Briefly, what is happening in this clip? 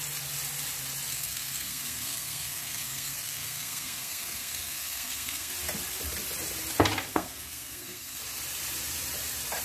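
Eggplant and red peppers sizzling in olive oil in a frying pan.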